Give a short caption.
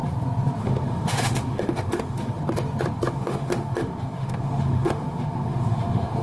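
Plastic cup and blender jug clicking and knocking as smoothie is spooned from the jug into a tall plastic cup.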